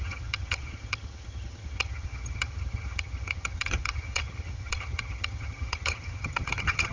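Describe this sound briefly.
Irregular light clicks and knocks over a low rumble: handling noise from a GoPro in its housing strapped to a small dog's harness as the dog walks.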